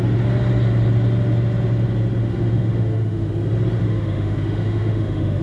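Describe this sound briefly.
A vehicle's engine running steadily, heard from inside its cab as it moves slowly.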